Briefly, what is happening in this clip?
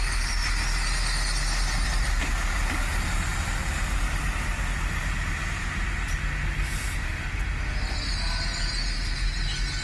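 GWR Class 166 Turbo diesel multiple unit running past, with a steady low rumble from its underfloor diesel engines and wheel-on-rail noise.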